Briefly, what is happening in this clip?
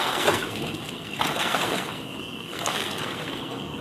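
Legs wading through flood water.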